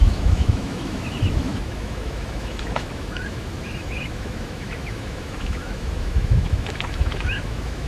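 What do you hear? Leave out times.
Ducks and ducklings swimming in shallow pond water.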